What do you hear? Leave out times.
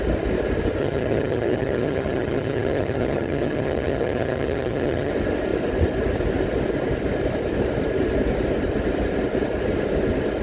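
Car driving along a highway: steady tyre and engine noise heard inside the cabin.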